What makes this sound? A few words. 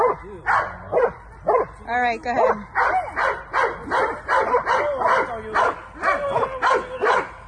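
dog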